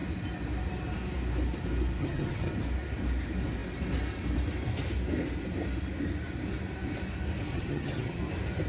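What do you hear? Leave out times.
Freight cars of a long, slow-moving freight train rolling past close by: a steady rumble of steel wheels on rail, with scattered clicks as wheels cross rail joints and brief faint high wheel squeals.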